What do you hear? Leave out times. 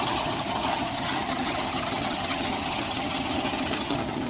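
Loud 410 sprint car V8 engines running in the pits.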